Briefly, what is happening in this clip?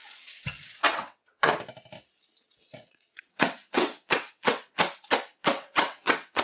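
Oil roti sizzling on a hot cast-iron tawa, with a few sharp knocks as it is handled and flipped.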